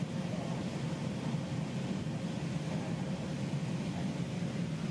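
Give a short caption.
CTA 7000 Series 'L' car running at a steady speed, heard from inside: a steady low rumble of the train on the rails, with a faint constant tone through it.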